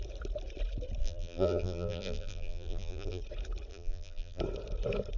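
Underwater water sounds: a steady low rumble with dense crackling clicks, and two louder watery bursts, about one and a half seconds in and again about a second before the end.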